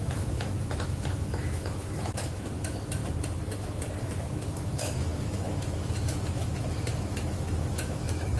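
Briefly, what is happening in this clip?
Maida batter being stirred and worked in a glass bowl: faint, irregular clicks and taps of the utensil against the glass.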